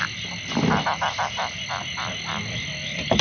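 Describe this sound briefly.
A dense chorus of frogs croaking steadily.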